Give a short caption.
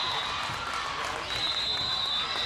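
A volleyball being hit and bouncing, with many short, high squeaks from players' shoes on the court floor, over continuous chatter from spectators.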